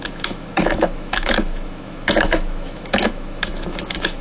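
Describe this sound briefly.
Computer keyboard typing in short, irregular bursts of keystrokes with pauses between them, as a line of text is entered.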